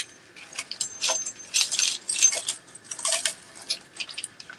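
Silver-tone metal fashion jewelry clinking and jingling as it is handled: a scatter of light, short metallic clinks, some with a brief high ring.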